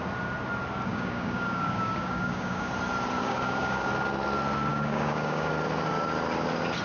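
Emergency vehicle siren holding a high, slightly wavering pitch over the low running of vehicle engines.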